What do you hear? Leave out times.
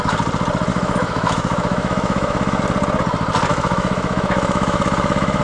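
Small gas engine of a tracked power wheelbarrow running steadily.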